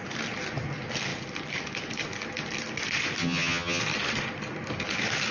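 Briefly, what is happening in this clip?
Clear plastic shrink-wrap crinkling and crackling as it is picked at and peeled off a retail box, a dense run of small crackles.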